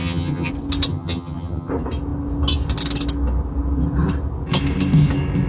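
Socket ratchet clicking in short quick runs as it is swung back and forth on a bolt at the back of a washing machine, with a few sharp metal knocks of the tool. The bolt is too tight to break loose.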